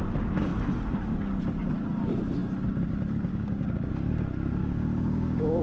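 Yamaha RX100's two-stroke single-cylinder engine running steadily as the motorcycle is ridden along.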